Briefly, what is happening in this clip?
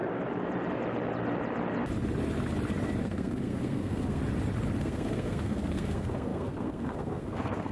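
Several Kamov Ka-52 coaxial-rotor attack helicopters flying and hovering close by, a steady, dense rotor chop.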